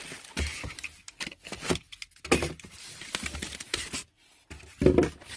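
Polystyrene foam packing box being handled and pried open by hand: irregular scraping, creaking and tapping of the foam, with a louder, squeaky scrape a little after four and a half seconds in.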